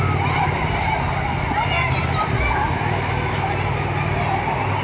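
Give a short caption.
Crowd hubbub at a busy outdoor swimming pool: many distant voices and children's shouts blending together, over a steady low rumble.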